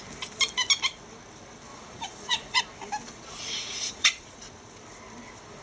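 Ferrets playing in a laundry pile, giving short high chirping calls in two quick clusters, followed by a rustle of cloth and one sharp click.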